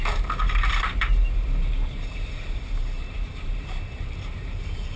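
Steady low rumble of the boat's idling engine, with a brief clatter from the deck about half a second in.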